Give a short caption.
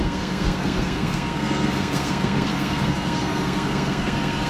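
Boat engine running steadily, a constant low hum that holds the same pitch throughout.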